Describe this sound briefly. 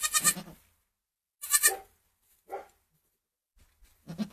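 Newborn goat kid bleating: a series of about five calls, the longer ones high-pitched, with shorter, lower calls between.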